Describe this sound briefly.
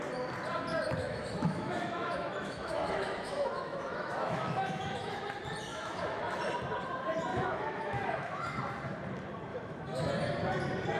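A basketball bouncing on a hardwood gym floor during play, with a steady hubbub of spectators' and players' voices echoing in the large gym.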